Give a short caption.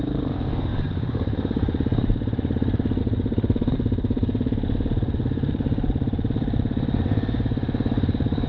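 Off-road enduro motorcycle running under way, its single-cylinder four-stroke note rising and falling as the throttle is worked.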